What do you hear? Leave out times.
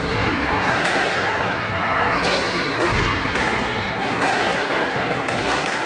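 Squash rally: the ball repeatedly smacking off racquets and thudding against the walls and wooden floor, with sneakers squeaking on the court.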